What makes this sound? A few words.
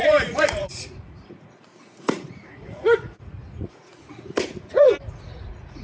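baseball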